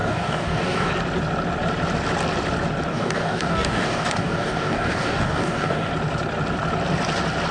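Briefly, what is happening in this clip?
Wind buffeting the microphone: a steady rush with a flickering low rumble over open water.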